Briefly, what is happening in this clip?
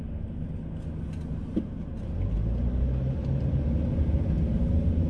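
Car engine and road noise heard from inside the cabin.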